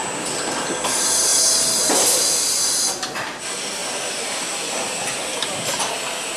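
Car assembly-line machinery running with a steady mechanical noise. A hiss starts about a second in and lasts about two seconds, and a few sharp clicks and clanks come around the middle.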